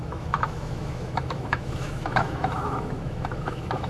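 Irregular light clicks and taps from fingers handling a 1:18 scale diecast model car, over a low steady hum.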